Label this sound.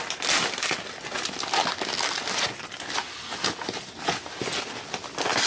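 plastic wrap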